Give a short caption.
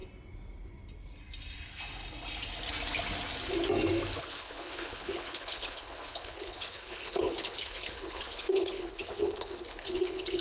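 Batter-coated baam fish frying in hot ghee.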